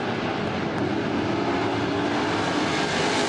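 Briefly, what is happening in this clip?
A pack of dirt-track race cars running at speed, many engines sounding together, loud and steady.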